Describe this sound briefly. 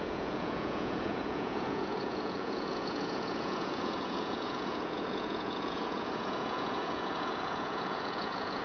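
Scale RC trucks running, with steady diesel-engine sound from their sound modules.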